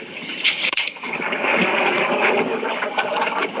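Steady rushing noise from the soundtrack of a handheld video shot on a ski slope, the kind that wind on the microphone makes. It swells about a second in, just after a sharp click.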